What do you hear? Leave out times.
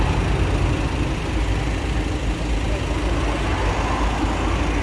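Steady low rumble of a car on the road: engine and tyre noise, with no distinct events.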